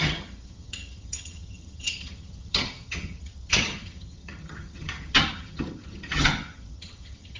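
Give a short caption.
Irregular light metallic clinks and taps as brass guide shoes, honing stones and numbered shims are fitted by hand to a cylinder hone's head; the honing machine is not running.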